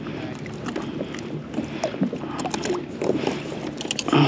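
Water splashing and small clicks and knocks as a fish is handled over the side of a plastic kayak and clipped onto a stringer, with a louder burst of clicks and a knock near the end.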